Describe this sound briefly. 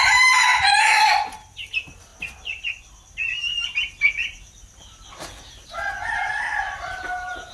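Roosters crowing several times.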